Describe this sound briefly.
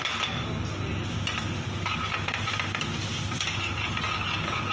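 Penne in a thick cream sauce sizzling and bubbling in a steel pan while being stirred with a spoon, over a steady low hum.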